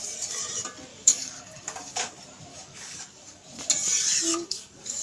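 Metal spatula stirring watery curry gravy in a metal kadai, scraping along the pan with a few sharp clinks against its side, and a longer scrape about three and a half seconds in.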